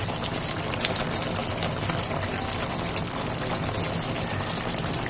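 Chicken karahi gravy simmering in a stainless steel pan, a steady soft bubbling hiss, with a few faint clicks from the tongs against the tomatoes and pan.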